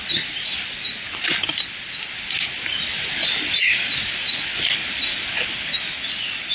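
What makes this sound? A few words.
birds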